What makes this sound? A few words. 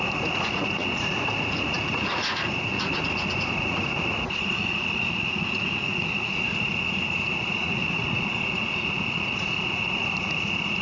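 insects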